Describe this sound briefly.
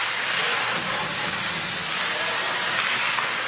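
Ice hockey play in a rink: skates scraping the ice and sticks clacking.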